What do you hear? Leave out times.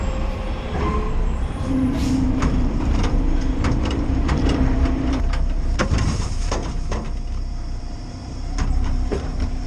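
Side-loader garbage truck running and revving up under load while its arm works.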